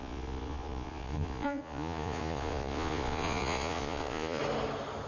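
Class 43 HST diesel power car 43192 gives a single short one-tone toot on its horn as it arrives. The rumble of the diesel engine and the passing coaches then swells and fades.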